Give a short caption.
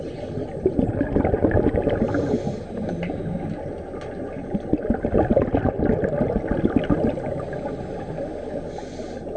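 Scuba regulator breathing heard underwater.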